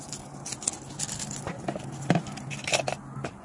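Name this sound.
handling noise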